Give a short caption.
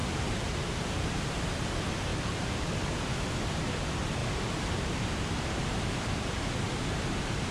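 Steady, loud thundering of the Orange River's floodwater pouring over Augrabies Falls, heard close up from the lookout, with no let-up.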